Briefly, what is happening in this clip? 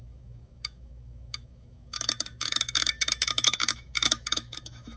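Long acrylic fingernails tapping rapidly on a pink metal tumbler, with sharp, slightly ringing clicks in two long runs and a pause between.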